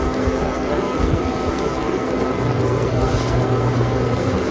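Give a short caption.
Sour pork broth boiling in an enameled cast-iron Dutch oven, a steady bubbling over the even hum of an induction cooktop.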